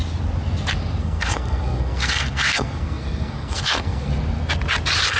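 Worn leather Sperry Top-Sider boat shoes scuffing and scraping on asphalt in uneven footsteps, about eight short scrapes with gaps of half a second to a second, the longest and loudest about two and a half seconds in and near the end.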